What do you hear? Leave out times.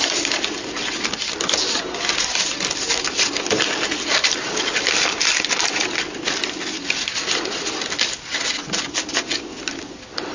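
Hands rubbing loose glitter over a glued paper die-cut on a fluted paper filter: continuous, irregular crinkling and rustling of paper, with small scratchy clicks.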